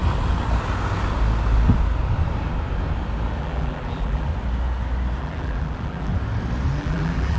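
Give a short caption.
Road traffic.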